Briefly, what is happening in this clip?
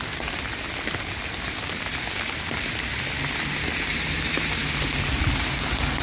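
Heavy rain falling steadily on a wet street, an even hiss with a few sharp drip taps.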